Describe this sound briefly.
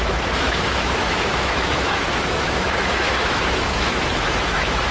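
Wind buffeting the microphone as a steady low rumble, over the wash of choppy water along the shore, with faint scattered splashes.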